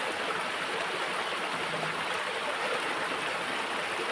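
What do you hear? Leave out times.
Shallow stream running steadily over rocks, a constant rushing of water.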